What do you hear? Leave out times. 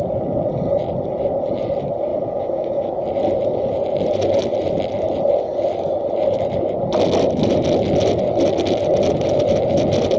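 Steady rolling and wind noise from riding a bicycle along a paved path, heard through an action camera's housing.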